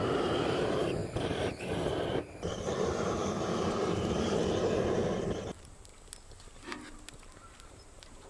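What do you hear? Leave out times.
Handheld gas torch on a canister burning with a steady rushing hiss as it lights wood in a camp grill. It cuts in and out a few times.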